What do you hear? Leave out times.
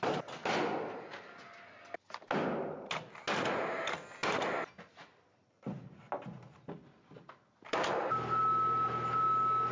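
Carpentry on wood framing: a run of sharp knocks and bangs on lumber.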